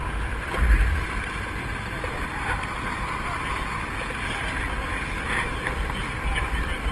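Wind buffeting a helmet-mounted camera's microphone in uneven low gusts, over a steady hiss and a few faint knocks.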